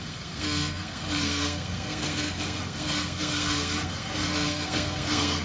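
Engine of a tracked farm machine running steadily in a rice paddy, with a low hum and a steady whine that breaks off and returns.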